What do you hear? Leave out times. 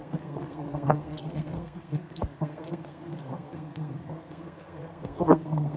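A swarm of wild honey bees buzzing, a loud, dense, steady drone.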